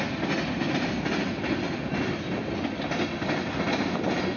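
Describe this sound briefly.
Freight train of ballast hopper cars rolling past: a loud, steady rumble of steel wheels on rail, with frequent irregular clacks as the wheels cross rail joints.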